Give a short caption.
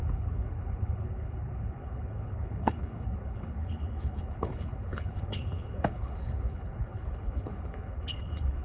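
Tennis ball struck by rackets and bouncing on a hard court during a rally.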